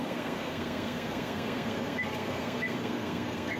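Steady whooshing, fan-like kitchen noise, with three short high beeps at uneven gaps in the second half.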